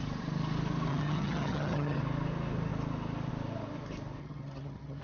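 A motor vehicle's engine passing close by, growing louder for about two seconds and then fading away, over a steady hiss.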